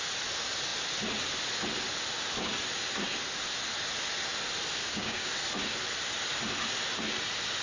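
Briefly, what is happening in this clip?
Steady steam hiss from narrow-gauge K-28 steam locomotive 473.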